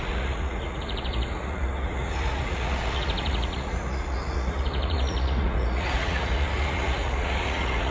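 An insect chirping in short, rapid pulse trains about every two seconds, over a low steady rumble of wind. From about five and a half seconds in there is a soft rustling of soil being crumbled between the fingers.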